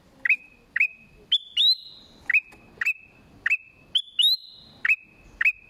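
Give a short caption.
Black-crested bulbul calling.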